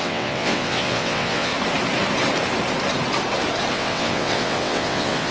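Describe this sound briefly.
00 gauge model trains running on the layout's track: a steady rolling whirr of wheels and motors.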